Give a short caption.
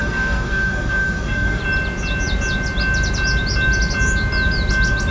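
Approaching freight train led by GE diesel locomotives (a Dash 9-44CW and an ES44DC), a low rumble growing steadily louder, with birds chirping.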